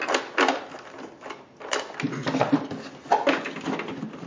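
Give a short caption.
Hard-shell carry-on suitcase being handled: irregular knocks, clacks and rustles as the lid is opened, a packed sewing machine is shifted inside, and the lid is shut again.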